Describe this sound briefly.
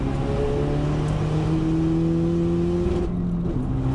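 Tuned VW Golf Mk4 1.9 TDI diesel engine accelerating hard through the gears. Its note climbs in each gear and drops back at every shift.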